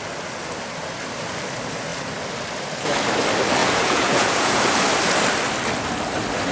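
Surf washing over lava rocks at the shoreline, a steady rush of waves and wind. About two and a half seconds in it jumps suddenly louder and hissier.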